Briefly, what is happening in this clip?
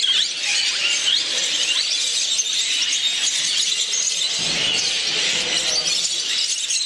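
Dense chorus of many caged show birds chirping and chattering at once, a constant mass of high, overlapping chirps and short whistles.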